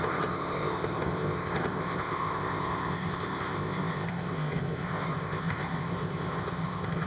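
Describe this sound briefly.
John Deere tractor's diesel engine running steadily as the tractor drives along, heard from inside the cab.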